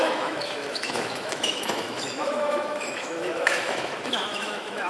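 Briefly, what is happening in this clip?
A handball bouncing on a sports-hall floor amid players' calls and shouts, with short clicks and squeaks scattered through, echoing in the large hall.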